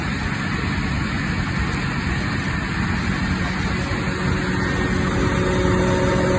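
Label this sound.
fire engine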